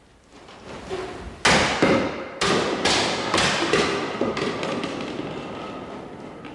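A katana cuts a tall bamboo target pole, and the cut sections fall and clatter on the wooden dojo floor: a run of sharp knocks, about two a second, that fade away over several seconds.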